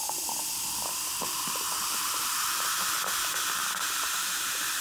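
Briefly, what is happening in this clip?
Fanta orange soda poured from a can into a glass mason jar over ice.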